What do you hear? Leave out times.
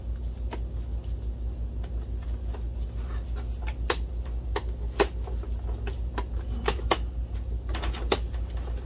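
White plastic housing of an Optoma HD28DSE projector being fitted and pressed back together by hand.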